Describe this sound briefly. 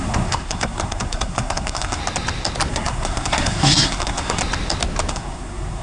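Typing on a computer keyboard.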